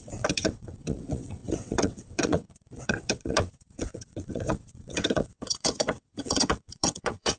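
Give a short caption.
Large adjustable wrench clinking and clanking on a Chevy Tahoe's inner tie rod and the nearby suspension parts while it is worked to loosen the tie rod: many short, irregular metal clinks.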